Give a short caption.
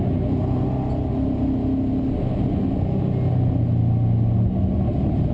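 BMW E36 318iS race car's four-cylinder engine, heard from inside the cabin, revving up and changing gear repeatedly under racing acceleration.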